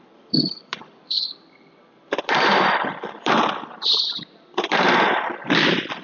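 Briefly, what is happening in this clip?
Squash rally on a glass court: the ball cracking off rackets and walls at an irregular pace, each hit ringing with a reverberant tail. Short high squeaks of court shoes come between the hits.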